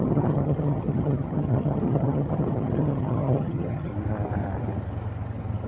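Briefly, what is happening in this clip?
Motorcycle engine running at a steady cruising pace, with road and wind noise.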